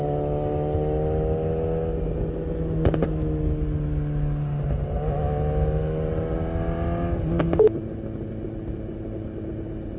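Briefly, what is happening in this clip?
BMW S1000R's inline-four engine through an Akrapovic full exhaust under way.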